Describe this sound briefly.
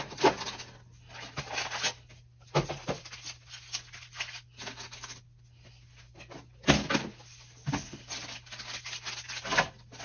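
Packaging rustling as cardboard boxes and snack packets are handled, with scattered sharp knocks and clacks as items are set into clear plastic bins on wire shelving. A steady low hum runs underneath.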